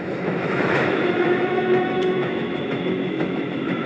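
Soundtrack of a military montage playing: a steady rumbling drone with several sustained tones held underneath it.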